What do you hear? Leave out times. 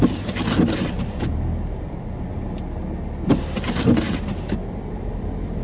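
Low steady rumble of trucks and cars crawling along a snow-covered highway.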